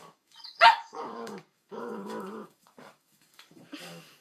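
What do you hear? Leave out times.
A Cavalier King Charles spaniel growling in play over a toy, in short repeated bursts.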